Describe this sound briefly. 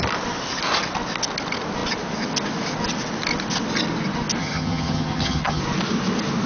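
Sharp metallic clicks and knocks as an antique Willcox & Gibbs sewing machine is handled.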